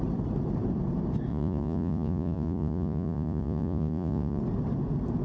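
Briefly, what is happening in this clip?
Steady roar of an Airbus A330-300 in its climb, heard inside the passenger cabin: engine noise and rushing air, deep and even.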